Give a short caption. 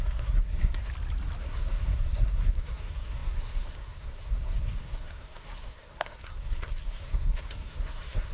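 Wind buffeting the microphone in a gusty rumble, over small waves lapping and splashing at a lake's edge. The wind dips briefly late on.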